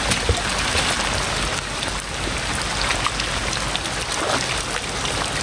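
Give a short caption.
Heavy rain falling steadily, with many separate drops hitting close by.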